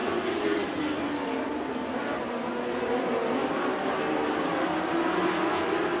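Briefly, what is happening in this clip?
A pack of Mod Lite dirt-track race cars running on the oval, their engine notes rising and falling in pitch as they go around the track.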